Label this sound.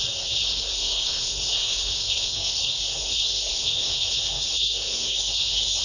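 hiss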